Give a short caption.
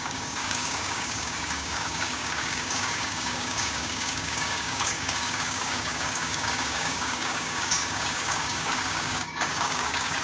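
Hot oil sizzling and bubbling steadily around flour-coated chicken drumsticks deep-frying in a pan.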